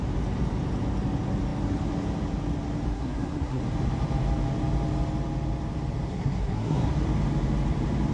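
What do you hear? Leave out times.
Semi-truck's diesel engine running under load inside the cab as the tractor-trailer climbs an on-ramp, with a steady low hum and road noise.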